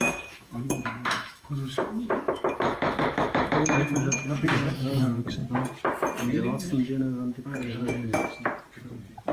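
Metal cupping spoons clinking against ceramic coffee cups in many quick, sharp chinks, a few ringing briefly, over background voices.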